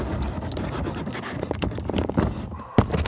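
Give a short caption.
Handling noise right on the recording device's microphone: rubbing and scraping with many scattered clicks and knocks, as cables and connectors are handled.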